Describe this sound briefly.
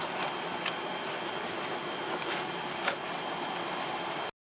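Plastic door-trim panel and its clips clicking and snapping as the panel is pressed by hand onto a BMW car door, over a steady background noise.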